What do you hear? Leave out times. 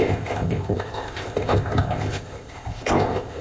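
Knocks and light clatter of metal hardware as a seatbelt's shoulder anchor is handled and fitted against a car's steel door pillar.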